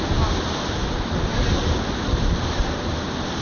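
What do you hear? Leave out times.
Wind buffeting the microphone on the deck of a moving boat, over a steady rush of water.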